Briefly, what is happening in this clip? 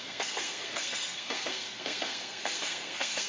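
Freight train of covered hopper cars and flatcars rolling past close by, the wagon wheels clacking over the rails in a steady rhythm over a continuous rumble.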